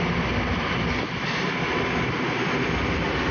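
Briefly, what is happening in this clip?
Loram rail grinder train running along the track, its diesel power and grinding stones on the rail making a loud, steady mechanical noise.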